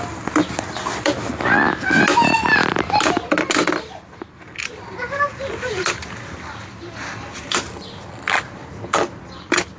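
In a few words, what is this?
spinning top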